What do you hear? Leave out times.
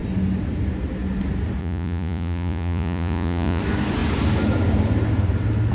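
Steady low engine rumble and road-traffic noise.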